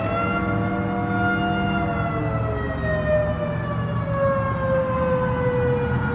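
Electromechanical outdoor warning siren sounding its noon blast, a chord of several tones. It holds near top pitch for about a second, then falls slowly in pitch as it winds down.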